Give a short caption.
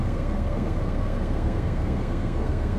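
Inside a 1996 Nova Bus RTS transit bus, its Cummins C8.3 six-cylinder diesel engine and ZF Ecomat automatic transmission running.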